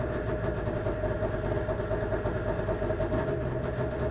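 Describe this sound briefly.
Snowmobile two-stroke engine idling steadily as it warms up after a cold start.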